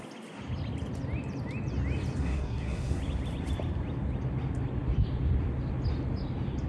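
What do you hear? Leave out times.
Rottweiler panting hard from chasing a ball, over a steady low rumble with a couple of dull thumps.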